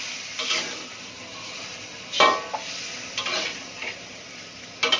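A spatula stirring and scraping a stir-fry of salted squid, tofu and vegetables in a metal wok, with four or five sharp clanks against the pan, the loudest about halfway through. Under the clanks the food sizzles steadily after a splash of water has gone in.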